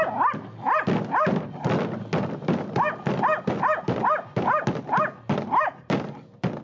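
Ink-laden sticks beating on paper stretched over a wooden painting board: a fast run of sharp thuds. Over them come short, high-pitched yelps repeated about twice a second.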